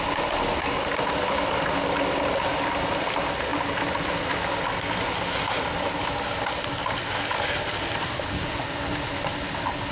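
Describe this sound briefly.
HO scale model train rolling along the track.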